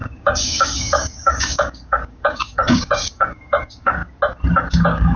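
Vehicle turn-signal indicator ticking steadily in the cab, about three clicks a second, with a short hiss about half a second in.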